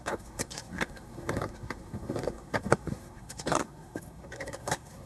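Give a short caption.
Plastic case of a Mastech MS7221 handheld calibrator being opened and taken apart by hand: scattered sharp clicks, taps and rattles of plastic parts.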